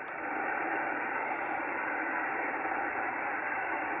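Steady band-noise hiss from a Yaesu FTdx10 HF transceiver's speaker on 10-metre SSB, between transmissions, cut off above the SSB passband. The receiver is in IPO (Intercept Point Optimization) with the preamp off, which lowers the noise. The hiss grows a little louder about half a second in.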